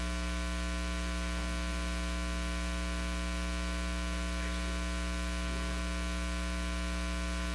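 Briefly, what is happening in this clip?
Steady electrical mains hum, a low buzz with many evenly spaced overtones.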